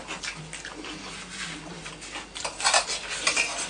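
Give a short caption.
A spoon clinking and scraping against metal dinner plates while rice and dal are mixed and scooped up by hand: a string of irregular clicks and scrapes.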